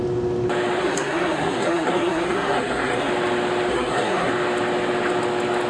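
Steady hiss of storm wind and rain in the trees, growing louder and brighter about a second in, over a constant low hum.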